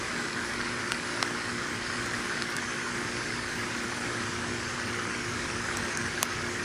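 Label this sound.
background noise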